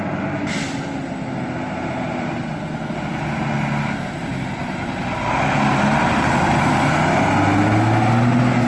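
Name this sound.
fire engine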